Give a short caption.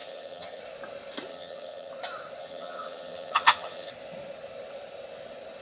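Light clinks and taps of tableware, a few short sharp knocks at irregular intervals.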